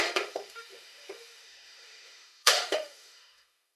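Hard knocks on a whole coconut's shell as it is struck to crack it open: a quick run of sharp knocks at the start, a lighter one a little past a second in, and one loud knock near three seconds.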